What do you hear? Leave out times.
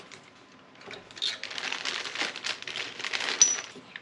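Camshaft bearing caps on a BMW inline-six cylinder head clinking, metal on metal, as they are popped off and handled one after another.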